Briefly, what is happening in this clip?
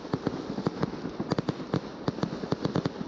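A multi-shot firework battery firing aerial bursts overhead.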